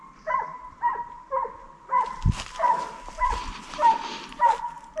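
Hunting dog baying in short repeated barks, about two a second, as it drives a wild boar toward the hunters. A single low knock comes about halfway through.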